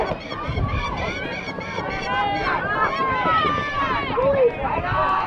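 Several people shouting and calling out at once on a rugby league field, mostly high, raised voices overlapping, with one louder call just before the end.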